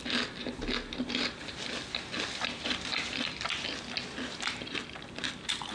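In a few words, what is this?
chewing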